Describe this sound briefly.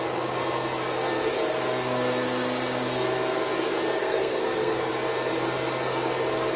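Stihl BG 86 C handheld leaf blower running steadily: its small two-stroke engine holds an even pitch under the rushing of the fan air.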